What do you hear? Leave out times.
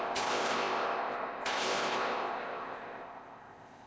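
Three shots from a Heckler & Koch USP Tactical .45 pistol, each starting suddenly and trailing off in a long fading tail.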